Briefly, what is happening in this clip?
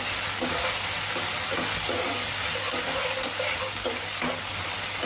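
Chicken, carrot and capsicum sizzling in oil in a frying pan while being stir-fried.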